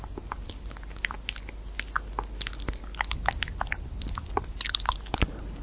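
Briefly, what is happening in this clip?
Quick, irregular clicks and taps of typing on a smartphone touchscreen keyboard over a steady low hum.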